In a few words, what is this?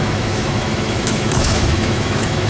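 balance beam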